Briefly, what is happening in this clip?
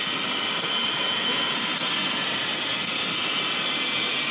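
Diesel engine sound, with the model's constant cooling-fan sound, played by the ESU LokSound decoder of a Sudexpress Euro Dual model locomotive through a small 22x13x6mm speaker. It runs steadily with a thin whine, mixed with the model wagons' wheels rolling over the track with faint clicks.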